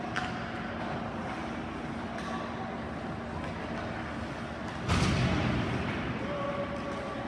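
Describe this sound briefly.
Ice rink game noise.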